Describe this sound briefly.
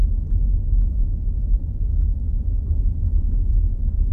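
Steady low rumble of a car driving slowly, heard from inside the cabin: engine and tyre noise, with a couple of faint clicks.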